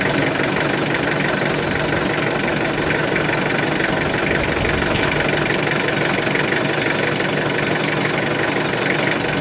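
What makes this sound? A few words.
truck engine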